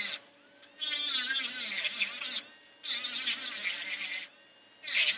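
Kiss Power File Deluxe rechargeable electric nail file with the pointed detail bit, whining and grinding against a fingernail in four bursts of up to about a second and a half, its pitch wavering.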